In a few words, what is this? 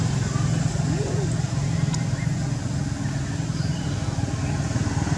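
engine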